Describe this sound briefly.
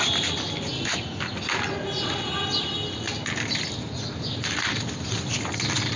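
Plastic toy cars and a toy excavator being pushed and knocked about on a concrete floor: irregular sharp clicks and clacks over a light scraping rustle.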